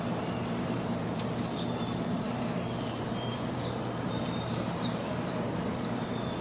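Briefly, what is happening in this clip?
Outdoor ambience.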